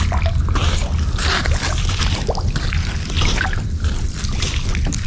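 Wet magnet-fishing rope being hauled up hand over hand, with faint rustles and trickles of water running off it, over a steady low rumble.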